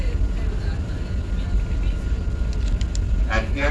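Steady low rumble of a moving tour bus, engine and road noise heard from inside the cabin.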